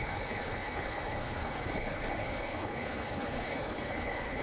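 Steady drone of engine-room machinery aboard a yacht, an even hum with a few constant high tones running through it and no change in pace.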